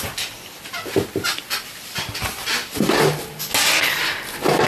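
A puppy breathing close to the microphone in short, irregular, noisy breaths, the three loudest in the second half.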